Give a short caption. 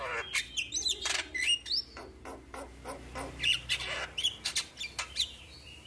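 Javan myna singing in long bouts of rapid rattling clicks mixed with chirps and squawks, with short breaks between bouts.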